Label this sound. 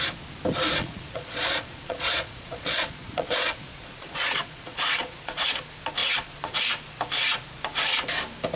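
hand plane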